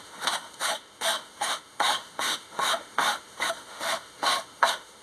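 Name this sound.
knife scraping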